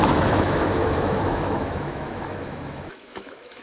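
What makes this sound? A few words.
car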